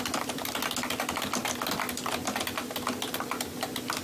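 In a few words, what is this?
computer keyboard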